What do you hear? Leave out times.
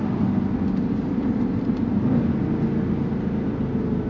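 2019 Jeep Grand Cherokee SRT's 6.4-litre HEMI V8 heard from inside the cabin, cruising with a steady low exhaust drone through valved mufflers.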